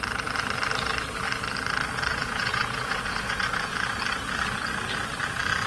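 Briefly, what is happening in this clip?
Goods train of four-wheeled vans and wagons rolling steadily past.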